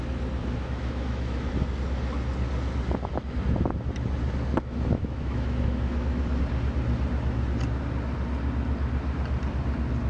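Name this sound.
engine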